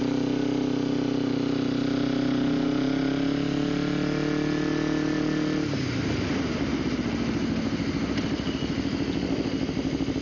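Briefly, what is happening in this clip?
Kawasaki Ninja 250R's parallel-twin engine under way.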